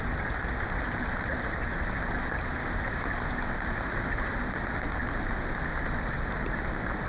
Soundscapes > Nature
Dendrophone is a site-specific sound installation by Peter Batchelor located in Alice Holt Forest, Surrey, UK, that transforms local environmental data into immersive sound textures. These recordings are made directly from the installation’s multichannel output and capture both its generative soundscape and the ambient natural environment. The sounds respond in real-time to three key ecological variables: • Humidity – represented sonically by dry, crackling textures or damp, flowing ones depending on forest moisture levels. • Sunlight energy – conveyed through shifting hissing sounds, juddery when photosynthetic activity is high, smoother when it's low. • Carbon dioxide levels – expressed through breathing-like sounds: long and steady when uptake is high, shorter and erratic when it's reduced. The installation runs on a DIY multichannel system based on Raspberry Pi Zero microcomputers and low-energy amplifiers.